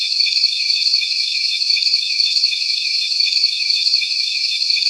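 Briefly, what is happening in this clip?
Crickets chirping in a steady night chorus: high, rapidly pulsing trills that never let up.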